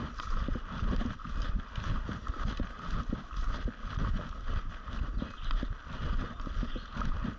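Steps crunching on a gravel road at a steady walking pace, with low thumps under each step.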